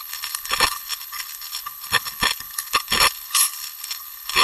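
Light, scattered clicks and taps of watercolor painting tools being handled, with one much sharper, louder click about three and a half seconds in.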